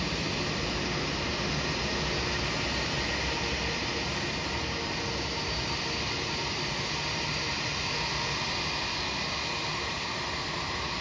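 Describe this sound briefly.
Steady jet aircraft engine noise, an even rush with a faint high whine held on one pitch.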